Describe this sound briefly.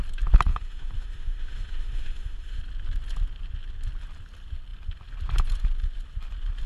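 Mountain bike descending a dirt singletrack at speed: a steady low rush of wind on the microphone and tyres on the dirt, with the bike rattling and several sharp knocks over bumps.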